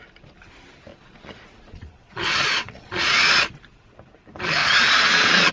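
Power drill running in three short bursts, the last about a second long, driving screws to fasten a metal bracket to a bed frame.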